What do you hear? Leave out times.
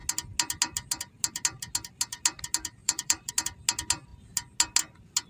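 Small plastic toy car's gear mechanism clicking rapidly and unevenly, ratchet-like, as the car is pressed down and rolled back and forth by hand on stone.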